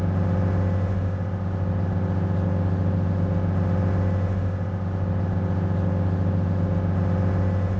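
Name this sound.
ferry engine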